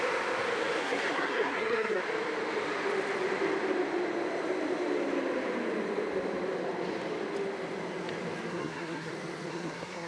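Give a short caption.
Several go-kart engines running as the karts lap an indoor track.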